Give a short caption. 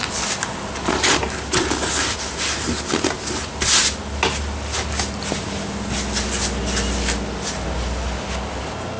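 Fabric laptop sleeve being handled: a string of short rustles and brushing sounds.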